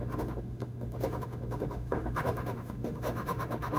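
A coin-like token scraping the coating off a 200X scratch-off lottery ticket in quick, faint, repeated strokes.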